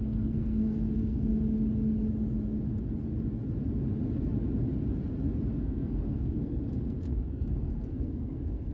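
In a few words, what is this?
airliner landing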